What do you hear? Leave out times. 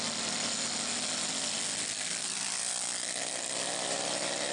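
Two small minibike engines running hard as the bikes accelerate away from the line in a drag race.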